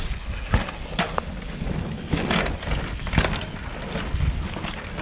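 Mountain bikes riding past over bumpy dirt: scattered clicks, knocks and rattles from the bikes over a low rumble.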